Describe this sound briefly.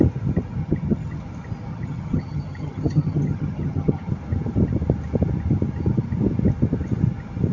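Low, uneven rumble inside a slow-moving car's cabin in heavy traffic, with muffled voices mixed in.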